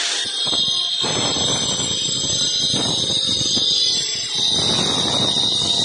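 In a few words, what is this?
angle grinder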